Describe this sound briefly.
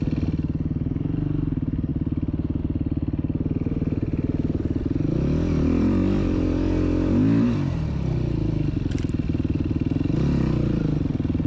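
Dirt bike engine heard from on the bike, running steadily with its pitch rising and falling several times as the throttle is opened and closed.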